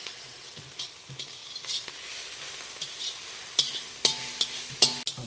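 Steel spatula scraping and clinking against a large steel wok while chopped vegetables stir-fry in hot oil, over a steady sizzle.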